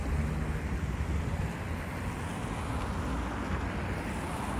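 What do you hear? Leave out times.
Steady road traffic on a wide multi-lane city street, with wind buffeting the microphone.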